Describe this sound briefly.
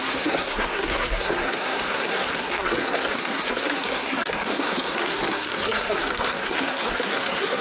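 Steady running water of a tiny creek flowing through a grassy meadow.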